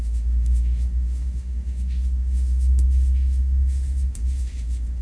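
Metal knitting needles clicking and scraping faintly as knit stitches are worked one after another, with the yarn rubbing over the fingers, over a low steady rumble.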